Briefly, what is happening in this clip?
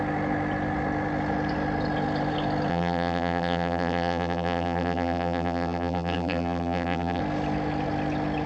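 Steady hum of an aquarium pump with running water in a shrimp tank, unchanging throughout.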